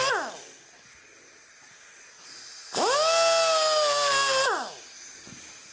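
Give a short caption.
Die grinder with a sanding roll running against the corner of a steel connecting rod cap, breaking its sharp edge: a steady high whine with hiss.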